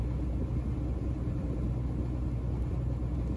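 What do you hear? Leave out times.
Semi truck running at highway speed, heard from inside the cab: a steady engine drone under continuous tyre noise on the wet road.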